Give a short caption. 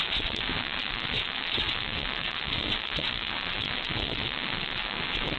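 Torrential rain in a storm with hurricane-force wind: a loud, steady rush of driving rain with frequent short thumps.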